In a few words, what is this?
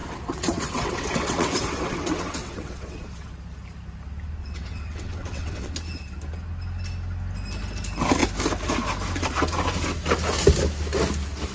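dragged boulder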